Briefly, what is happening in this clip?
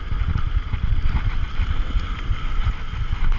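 Mountain bike ridden over a dirt trail: a continuous rumble of wind buffeting the microphone and tyres running over the ground, with frequent small knocks and rattles from bumps.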